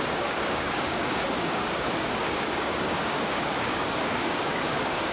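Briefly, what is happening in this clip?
Small spring-fed waterfall pouring over rocks into a shallow stream: a steady, dense rush of falling and splashing water.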